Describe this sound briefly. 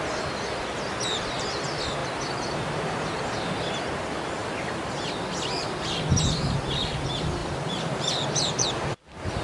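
Small birds chirping over a steady outdoor hiss, with a few light knocks.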